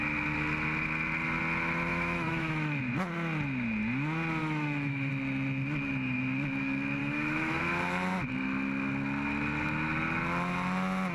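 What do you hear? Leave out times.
Single-cylinder four-stroke engine of a YCF 125cc pit bike, heard from on board at racing pace. The revs rise and fall over and over through gear changes and corners.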